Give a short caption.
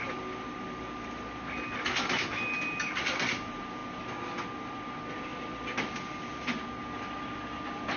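Sharp MX-series copier with a booklet finisher, running with a steady hum while it makes A5 booklets.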